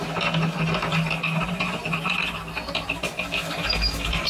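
Homemade steel bench vise being opened by spinning its handle: irregular small metallic clicks and rattles from the screw and sliding handle as the movable jaw travels out, with a sharper metallic clink near the end.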